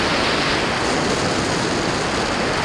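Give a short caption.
Loud wind rushing over the onboard camera's microphone as the Cularis motor glider glides with its motor off.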